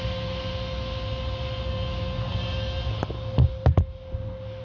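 Automatic car wash machinery running, heard from inside the car: a steady hum with a constant tone. A little past three seconds in, four sharp thumps come in quick succession, the loudest sounds here.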